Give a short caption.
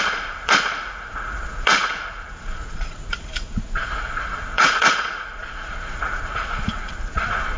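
Handgun shots: seven in all, mostly fired in quick pairs.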